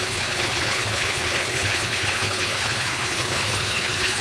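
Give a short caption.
ProCharger-supercharged V8 engine idling steadily.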